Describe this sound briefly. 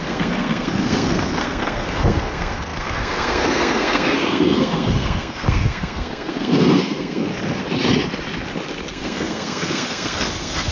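Skis hissing and scraping over packed snow, swelling and easing with the turns, with wind buffeting the chest-mounted microphone.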